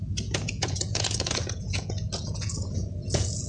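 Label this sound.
plastic packaging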